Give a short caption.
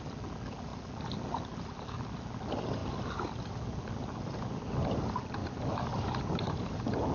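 A small fishing boat on open water: a steady wash of water and wind, with scattered light clicks and knocks from the rod, reel and boat as a hooked fish is reeled in.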